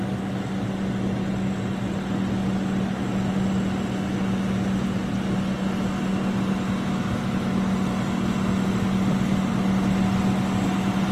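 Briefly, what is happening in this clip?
Diesel engine of a 2006 International 7400 truck running steadily with a constant drone while it powers the Elliott G85R sign crane's hydraulics, as the boom retracts and lowers to its stowed position.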